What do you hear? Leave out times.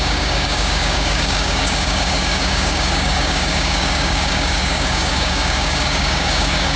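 Heavy diesel engine of a road-building machine running steadily under a low rumble.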